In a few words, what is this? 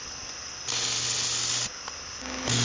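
power tool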